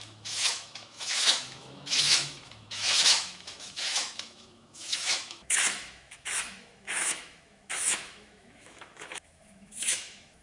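A freshly sharpened knife blade slicing through a sheet of paper again and again, each cut a short, sharp hiss, more than a dozen in quick succession: a paper-cutting test of the edge's sharpness.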